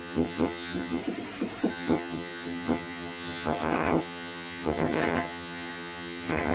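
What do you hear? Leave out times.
Small plastic clicks and taps from fingers handling and pressing a small black plastic phone part. They come singly and in quick bunches of rapid clicks.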